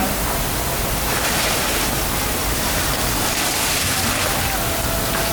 On the second floor, Neighbor's voice, Early in the morning, Chicken sounds, Zoom H6 M/S